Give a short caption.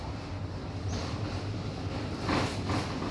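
Tram running, heard from inside the passenger car.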